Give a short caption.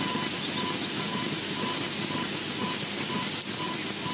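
Steady hiss of a nest camera's microphone feed.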